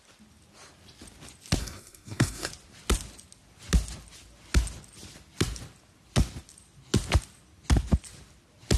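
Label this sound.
thumps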